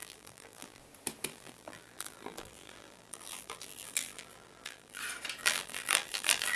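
A thin homemade wire tool scraping and tapping inside the plastic neck and suction pipe of a clogged Shark Rocket Professional vacuum, being worked in to push out the clog. Scattered clicks and taps at first, then a busier scratching rattle in the second half.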